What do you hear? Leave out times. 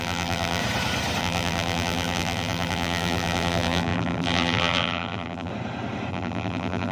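A homemade engine-driven circular sawmill runs steadily as its large blade rips a mahogany log lengthwise.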